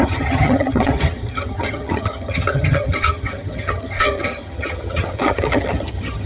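Irregular clunks, taps and clicks of a small steel fuel tank being handled and tipped over a plastic tray to drain flushing kerosene.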